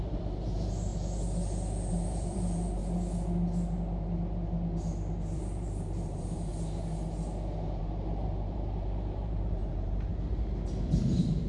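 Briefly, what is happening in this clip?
MTR K-Train electric multiple unit heard from inside the passenger car, running with a steady low rumble of wheels on rail and a motor hum.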